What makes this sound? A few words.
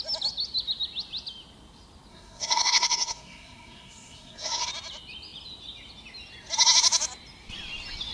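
goat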